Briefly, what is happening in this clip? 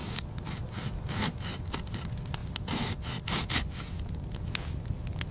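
A knife blade scraping and shaving along wood in repeated strokes, over a low rumble dotted with sharp clicks.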